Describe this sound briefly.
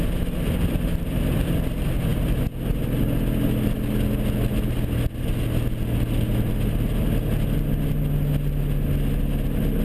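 2002 Ford Mustang GT's 4.6-litre V8 running through long-tube headers and a straight-piped exhaust, heard from inside the cabin while driving.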